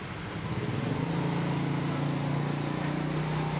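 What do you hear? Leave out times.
Small motorcycle engines running past on a road, with a steady traffic hum.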